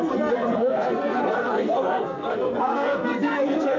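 Crowd chatter: many men talking over one another in a packed room, with no single voice standing out.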